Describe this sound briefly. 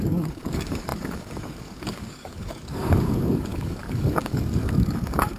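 Mountain bike rolling down a rocky singletrack, rattling over stones with irregular sharp clicks and knocks.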